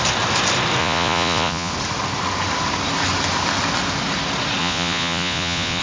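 A car running at low speed, a steady noise with a brighter hiss that drops away about one and a half seconds in.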